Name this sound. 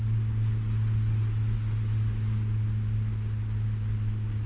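hum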